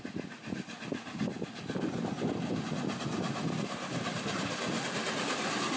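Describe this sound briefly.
A1 Pacific steam locomotive Tornado passing through at speed.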